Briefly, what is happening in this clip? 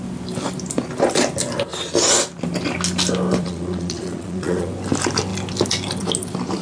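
Close-miked mouth sounds of eating saucy, sticky instant spicy ramen noodles: wet slurps, lip smacks and chewing, heard as a dense run of small, sticky clicks.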